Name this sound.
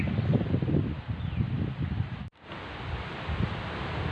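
air rifle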